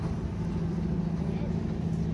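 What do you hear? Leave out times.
Steady low engine rumble of vehicles or ground machinery on an airport apron.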